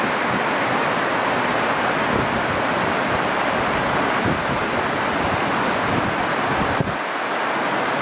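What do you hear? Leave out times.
Steady rushing of shallow river water flowing over riffles and a low weir step, with some wind buffeting the microphone.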